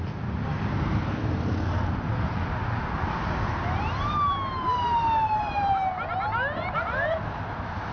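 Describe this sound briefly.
Steady highway traffic noise: tyres and engines of cars and motorcycles passing below.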